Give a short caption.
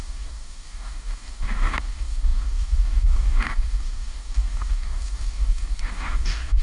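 Wind rumbling on a helmet-camera microphone, with a rock climber's short breaths and scattered scuffs of hands and shoes on sandstone.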